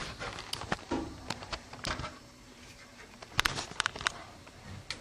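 Irregular clicks and knocks as an evaporator coil is slid back into its sheet-metal coil box, with a cluster of sharp knocks about three and a half seconds in.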